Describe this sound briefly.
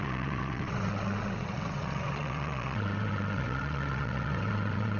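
JCB 3DX backhoe loader's diesel engine running under working load, its pitch stepping up and down several times as the machine digs and pushes soil.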